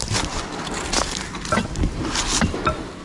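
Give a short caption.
Irregular sharp knocks of a digging tool striking stones and hard soil as a post hole is dug in rocky ground.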